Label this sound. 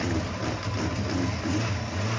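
motorcycle engine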